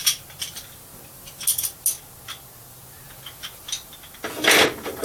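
Metal hand tools clinking as they are rummaged through and handled: scattered sharp clicks, then a louder clatter near the end.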